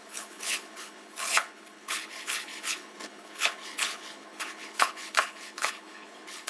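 Kitchen knife chopping peeled ginger into small pieces and then slicing scallion on a plastic cutting board: irregular sharp taps of the blade against the board. A low steady hum runs underneath.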